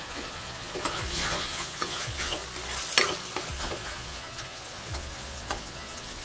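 Chopped tomatoes sizzling in oil in a metal pan as they are sautéed down for tomato thokku. A metal spoon stirs through them, scraping against the pan a few times in the first half.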